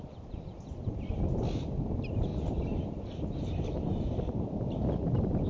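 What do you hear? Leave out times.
Steady rumbling wind noise on an outdoor nest microphone.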